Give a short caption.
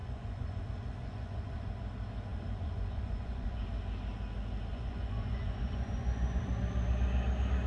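Diesel locomotive DE 33065 approaching at low speed with a freight train, its engine running with a steady low rumble that grows louder as it nears.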